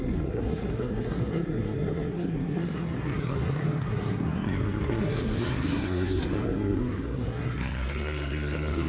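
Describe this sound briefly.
110cc four-stroke pit bike engine heard close up from on board, revving up and down with throttle changes and gear shifts while riding a dirt track.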